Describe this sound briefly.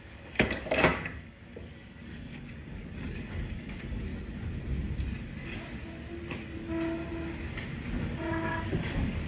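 Manual pallet jack being worked with a loaded pallet inside a semi-trailer.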